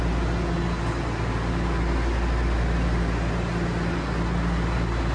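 Toronto Rocket subway car standing at a station with its doors open, its ventilation and electrical equipment humming steadily: a low drone with a few constant tones over it.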